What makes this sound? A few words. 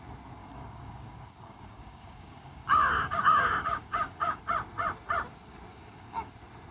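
bird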